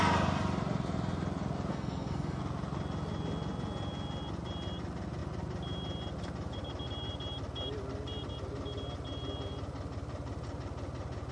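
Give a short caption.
A vehicle engine runs steadily along a road.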